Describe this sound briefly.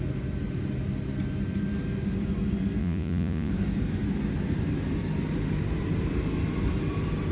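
Boeing 757-300 cabin noise on the ground: a steady engine hum and rumble.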